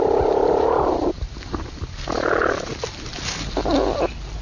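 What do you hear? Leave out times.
Platypuses in their nesting burrow, picked up by a microphone inside the chamber while the young suckle. There are two long, noisy rasping sounds.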